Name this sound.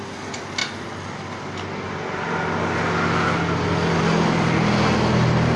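engine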